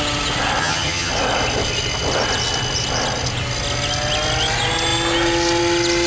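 Electric motor and propeller of a small battery-powered RC Corsair flying at a distance: a thin, steady whine that grows louder near the end as the plane comes closer.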